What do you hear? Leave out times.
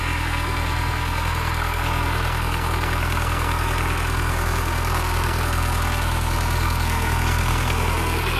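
Sonalika tractor's diesel engine running steadily while pulling a potato planter, getting louder as the tractor comes closer.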